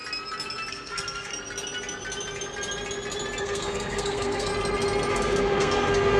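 Metro train accelerating through a tunnel: the electric traction motors' whine rises steadily in pitch. Under it a steady hum grows louder, with a fast run of clicks from the wheels on the track.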